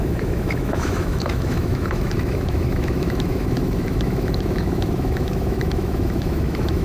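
Spinning reel being cranked to retrieve a crankbait: a faint steady whir with scattered light clicks, over a steady low rumble, with one sharper click about half a second in.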